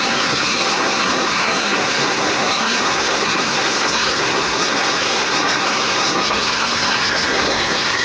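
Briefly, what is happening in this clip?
Tractor-mounted, PTO-driven stone crusher working a stony field: the tractor engine runs under load while the crusher's rotor grinds stones in the soil, making a steady, dense mechanical noise.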